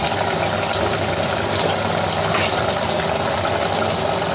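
Thick tomato-and-egg curry simmering on a low gas flame in a steel pot, bubbling steadily.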